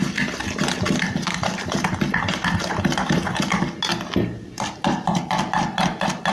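Steel spoon stirring mashed banana and sugar in a stainless steel bowl, scraping and clicking against the metal. The clicks come faster and sharper in the last two seconds, several a second.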